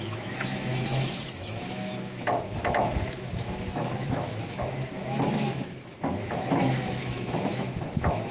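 Washing-machine drain pump running as a fountain pump with a steady mains hum, the hum briefly dropping out twice, while water sputters irregularly through the pipe as the pump works with little pressure.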